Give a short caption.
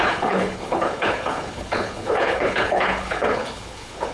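Irregular light clicks and rattles of a push mower's metal handle and its wing nuts being worked loose by hand.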